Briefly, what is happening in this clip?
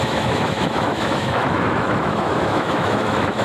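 Loud, steady wind rush buffeting the microphone of a motorbike riding along a road, with the engine's faint steady hum underneath.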